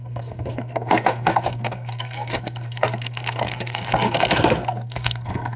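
Clear plastic wrapping crinkling and snapping as a trading card box or pack is opened by hand, in a run of irregular sharp clicks and rustles. A steady low electrical hum sits underneath.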